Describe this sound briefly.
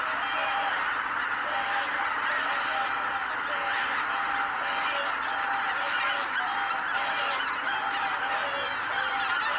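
A huge flock of greater white-fronted geese calling in flight: a dense, unbroken chorus of overlapping honks from thousands of birds lifting off together.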